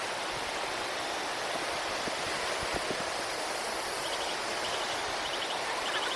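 Floodwater rushing down a street in a steady torrent, a constant even rush of water.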